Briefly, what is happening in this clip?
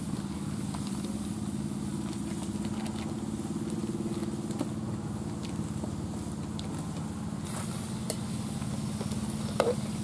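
Patties deep-frying in a metal wok, the oil sizzling, with a few short sharp clinks of a metal slotted spoon against the wok. A steady low hum runs underneath throughout.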